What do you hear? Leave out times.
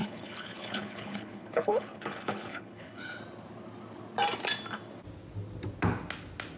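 Milk poured from one steel saucepan into another, with light clinks of the pans.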